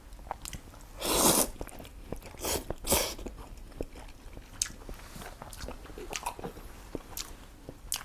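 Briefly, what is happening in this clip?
Close-miked eating of Japanese-style noodle soup from a bowl with chopsticks: about seven short, loud slurps as noodles are sucked in, with chewing and small wet mouth clicks between them.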